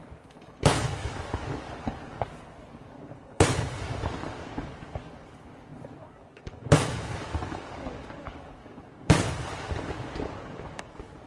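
Aerial firework shells bursting: four loud bangs two to three seconds apart, each followed by a long fading echo, with a few faint pops in between.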